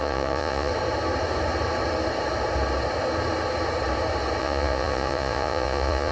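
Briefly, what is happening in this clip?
Jet engine and airflow noise heard inside an F-15E Strike Eagle's cockpit in flight.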